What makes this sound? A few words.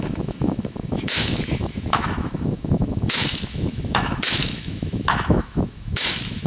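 rifle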